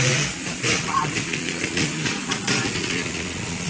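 Indistinct talking over a small engine running in the background.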